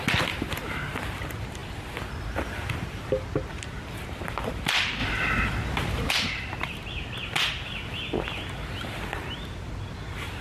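Dry dead sticks being snapped for firewood: several sharp cracks a second or more apart, the loudest near the start and again about five, six and seven and a half seconds in.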